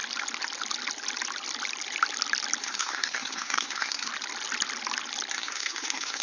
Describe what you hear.
Soundscapes > Nature
Medium Stream small drops
stream, water, waterstream, drops, river, trickle